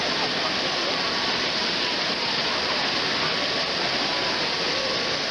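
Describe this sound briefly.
Steady background din of a crowded exhibition hall, with indistinct voices mixed into an even wash of noise.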